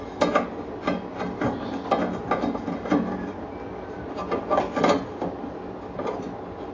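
Hand tools working on the back of a wood stove to unbolt its blower motor: irregular metallic clicks, taps and short scrapes, some in quick clusters.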